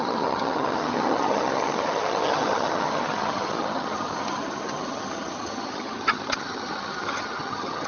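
Steady outdoor ambience of insects chirring, with a thin high tone held throughout. About six seconds in come two sharp clicks in quick succession.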